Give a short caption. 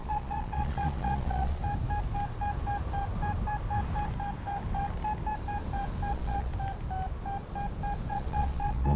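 Paragliding variometer beeping its climb tone: rapid beeps whose pitch wavers up and down, signalling that the glider is rising in lift.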